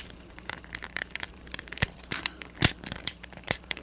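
Plastic parts of a Transformers Studio Series 86 Voyager Hot Rod figure clicking and clacking as fingers press its tabs into their slots to lock the car mode together. The clicks are short and irregular, and the two loudest come about two seconds in and just under three seconds in.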